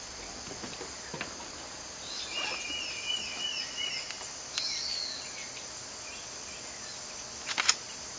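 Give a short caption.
Rainforest ambience: a steady, high-pitched insect chorus.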